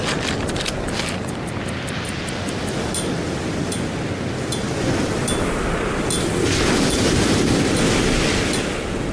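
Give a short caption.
Waves washing onto a shore.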